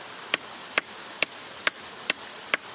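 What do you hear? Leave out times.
Small red-handled hatchet chopping a thin dead branch laid over a mossy rock.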